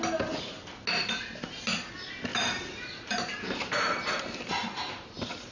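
A hand mixing crispy-fry powder and water into batter in a plastic tub: irregular wet scrapes and squishes, with sharp clicks and knocks from the tub about half a dozen times.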